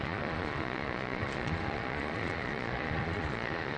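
Steady engine drone with no breaks, from passing traffic or an aircraft overhead.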